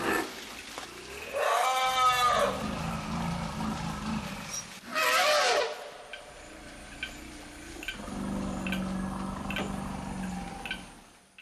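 Elephants trumpeting twice, two loud calls about three seconds apart that each rise then fall in pitch, with lower rumbling calls between and after them. Faint regular ticking, about two a second, sounds in the middle of the stretch.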